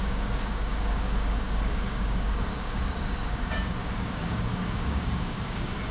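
Steady low rumble of a car idling while stationary, heard from inside the cabin.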